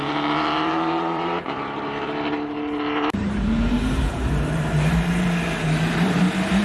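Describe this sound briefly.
Street drag-racing engines at full throttle. First a vehicle accelerating, its pitch climbing and dropping back at each gear change.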